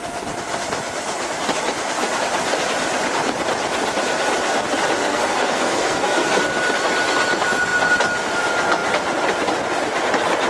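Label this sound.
steam train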